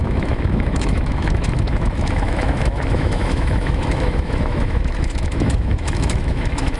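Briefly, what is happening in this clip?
Mountain bike rolling fast over a gravel forest track: a steady rumble of tyres on dirt and stones, with small rattles and clicks from the bike all the way through.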